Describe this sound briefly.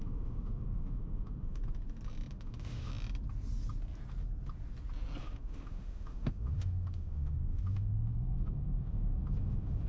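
2009 Audi S5's 4.2-litre V8 heard from inside the cabin.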